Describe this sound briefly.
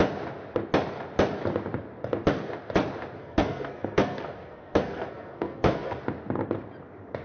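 Fireworks going off.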